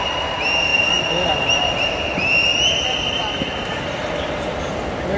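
A high, steady whistle sounded in a run of long notes back to back, each with a small upward bend at its start, stopping just before three and a half seconds in, over a constant murmur of voices.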